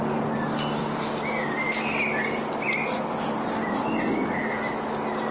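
Birds chirping faintly in short warbling calls over a low steady hum, with light scattered rustling.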